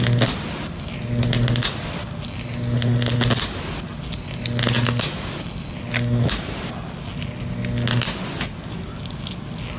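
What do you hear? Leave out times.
Homemade Jacob's ladder.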